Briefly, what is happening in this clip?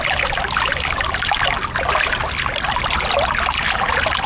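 A small stream of water trickling and splashing steadily over rocks into a shallow pool, a continuous bubbling patter.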